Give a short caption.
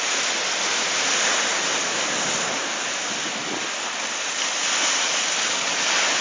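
Heavy typhoon-driven surf breaking and washing in whitewater over rocks below a cliff, a steady rush that swells louder as bigger waves break, with wind buffeting the microphone.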